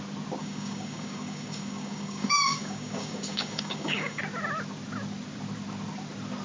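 A dog's squeaky toy ball, squeezed in a chihuahua's mouth, gives one short, sharp squeak about two seconds in. Fainter, shorter squeaks follow over the next two seconds.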